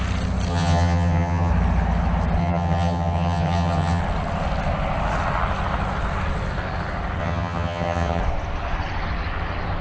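Light single-engine aircraft's engine and propeller drone steadily as it passes low and lands on grass, with a low thump about eight seconds in.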